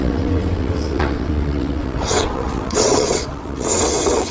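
A person slurping thick udon noodles in curry broth, three loud slurps starting about two seconds in, over a low steady hum.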